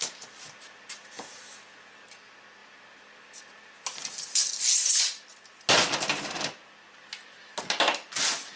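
Workshop handling sounds: a few light clicks and taps, then a hiss as a steel tape measure slides back over foil-faced foam board about four and a half seconds in, a louder scraping rush just after, and a short clatter near the end as a metal straight edge is picked up.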